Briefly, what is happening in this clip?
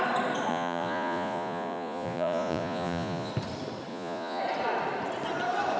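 Futsal being played in a large indoor hall: players shouting and calling to one another over repeated thuds of the ball being kicked and bouncing on the court, all echoing in the hall.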